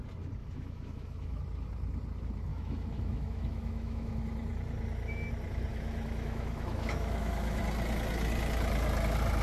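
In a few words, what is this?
diesel engine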